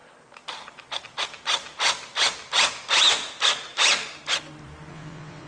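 A screw being driven into a wooden toe rail with a cordless drill: a run of about a dozen short rasping strokes, about three a second, growing louder, then stopping about four and a half seconds in. A steady low hum follows.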